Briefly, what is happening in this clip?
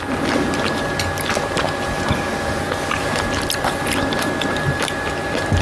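A person biting into and chewing fresh Sato Nishiki cherries close to the microphone: a string of small, irregular clicks and wet crunches.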